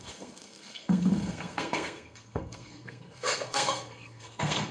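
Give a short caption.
Pots, dishes and utensils being handled: irregular knocks and clatters with short pauses between them.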